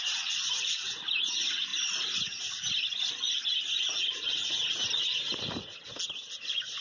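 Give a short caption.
Many budgerigars chattering and chirping together in a steady, continuous chorus.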